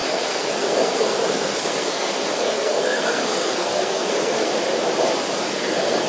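Steady outdoor ambient noise, an even low rushing hiss with no distinct events, and two faint short chirps about two and a half and five and a half seconds in.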